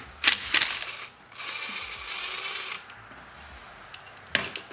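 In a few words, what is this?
cordless drill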